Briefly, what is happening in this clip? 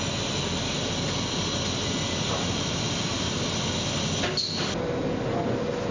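Steady hum of meat-packaging machinery.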